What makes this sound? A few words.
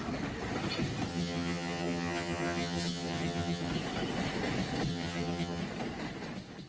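train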